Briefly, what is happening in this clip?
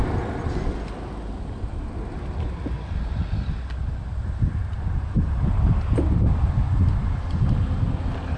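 Wind rumbling on the microphone during an e-bike ride, with a motor vehicle passing.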